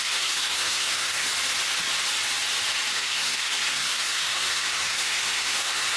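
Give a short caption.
Beef and pepper stir-fry sizzling in a pan over high heat.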